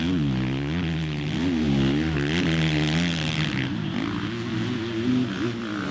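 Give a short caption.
Four-stroke motocross bike engine revving, its pitch climbing and dropping again and again as the rider works the throttle through the turns.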